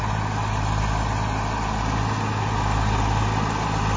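Massey Ferguson 241 tractor's three-cylinder diesel engine running steadily under load while pulling a seven-tine cultivator through the soil, growing slightly louder toward the end as the tractor approaches.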